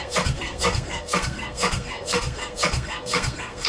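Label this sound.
stationary engine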